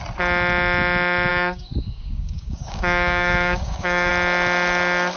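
Truck horn sound, a steady single-pitch honk sounded in four blasts: a short one at the start, a longer one of about a second and a half, then two more close together from about two and a half to five seconds in.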